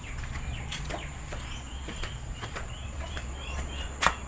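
Outdoor rural ambience: small birds chirping in quick short calls over a steady high-pitched whine, with a sharp click about half a second in and a louder one near the end.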